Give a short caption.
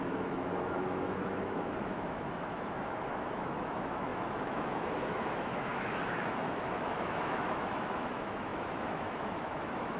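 Jet airliner engines running on the runway: a steady, broad rush of engine noise.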